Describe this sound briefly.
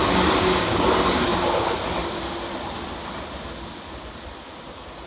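Tokyu 8500 series electric commuter train passing close by.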